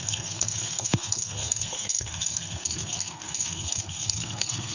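Wire whisk stirring oat flour and water in a steel bowl: a steady, fast rattle and scrape of metal on metal.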